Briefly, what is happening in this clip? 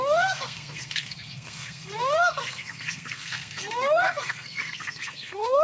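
Chickens with chicks.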